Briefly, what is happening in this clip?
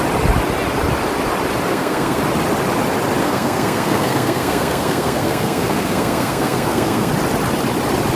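A brook rushing and splashing over rocks in small rapids: a steady rush of water.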